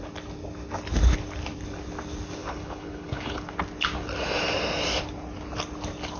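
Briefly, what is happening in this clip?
Close-miked chewing of a mouthful of food, with many small wet mouth clicks and crunches and two longer breathy swells.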